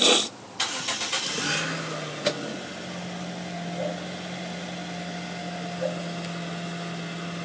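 Mostly quiet: a short rustle just under half a second in and a few faint handling noises and a click over the next two seconds, then a faint steady low hum.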